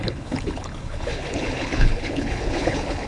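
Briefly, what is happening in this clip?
Muffled water sounds from a camera held underwater.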